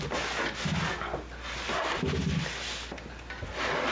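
A cloth rag rubbing a beeswax-and-oil conditioner into a wooden cherry cutting board in quick back-and-forth strokes, with a few short low hum-like sounds between the strokes. Near the end the board is gripped and shifted on the wooden table.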